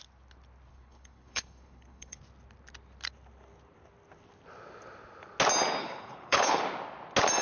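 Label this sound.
pistol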